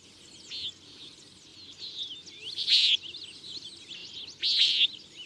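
Common nighthawk giving its urgent, nasal 'peent' call four times, a second or two apart, with faint chirps behind.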